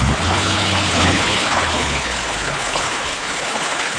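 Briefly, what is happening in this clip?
Flowing river water.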